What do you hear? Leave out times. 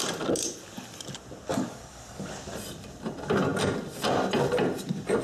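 Hand socket ratchet clicking in repeated runs with short pauses, as the 12 mm fasteners of a strut tower bar are loosened and backed out.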